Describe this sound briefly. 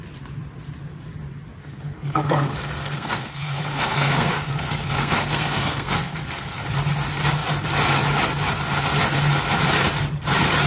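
Kitchen work.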